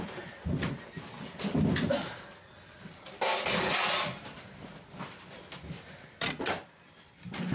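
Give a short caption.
Irregular thuds and clattering slams of wrestlers' bodies hitting a homemade wooden ring and its ropes, in a small echoing room.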